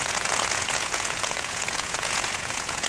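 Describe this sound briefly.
Steady rain pattering on a tent's fly sheet, heard from inside the tent as a dense run of small drop taps.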